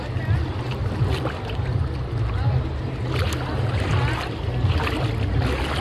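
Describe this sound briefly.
Small waves lapping and splashing against shoreline rocks in shallow sea.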